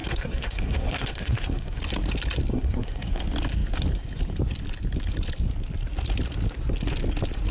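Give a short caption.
Mountain bike descending a dirt forest trail: wind rumbling over the microphone, tyres on dirt and the bike's frame and parts rattling over bumps and roots in many quick knocks and clicks.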